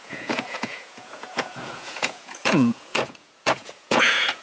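Hands pressing a plastic car interior trim panel in the footwell back into place: faint rustling and rubbing, then a few sharp plastic knocks and clicks in the second half as the panel is closed up.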